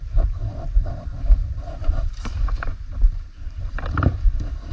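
Footsteps and gear movement of a player walking with a worn camera: low thuds on the microphone about twice a second, with a few sharp clicks or knocks past the middle and near the end.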